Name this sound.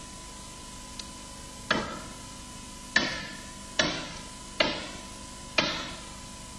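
meat pounder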